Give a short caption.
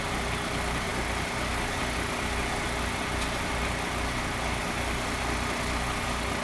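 Fire truck engine idling steadily, an even low throb with a few steady tones above it.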